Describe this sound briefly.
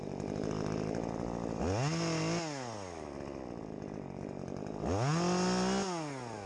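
Top-handle chainsaw running while cutting back branches.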